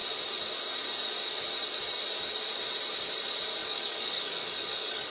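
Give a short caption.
Milwaukee Fuel cordless blower switched on and running steadily at high speed with a high whine, its nozzle pushed into a dryer vent opening to blow the vent duct clear.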